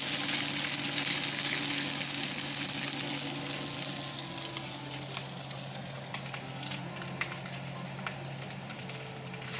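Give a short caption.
Marinated beef slices sizzling in hot oil in a stainless-steel frying pan.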